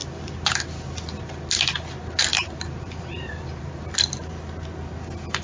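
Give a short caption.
Hands kneading and pulling homemade slime in a plastic bowl: a few short, sharp sticky squelches and clicks.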